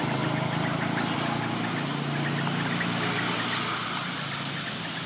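A steady low engine hum, like a motor vehicle idling, with faint short high-pitched chirps scattered over it.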